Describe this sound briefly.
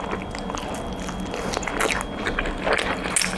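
Close-miked eating of crispy fried chicken: biting in and chewing, with scattered short crunches and crackles.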